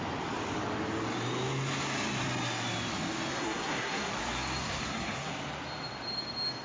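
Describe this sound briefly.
City street traffic: car engines and tyres passing by, with two louder stretches as vehicles go past.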